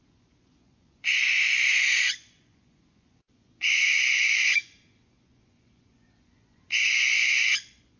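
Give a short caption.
Barn owl screeching.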